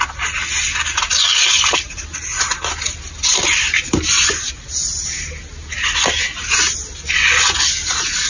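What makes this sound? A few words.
paper pages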